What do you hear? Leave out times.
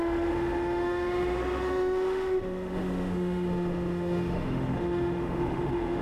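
Holden Torana race car's V8 engine heard from inside the cabin, running hard at high revs.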